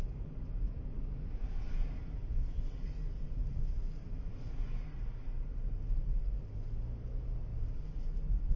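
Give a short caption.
Steady low rumble of a car driving, heard from inside the cabin: engine and tyre noise on the road.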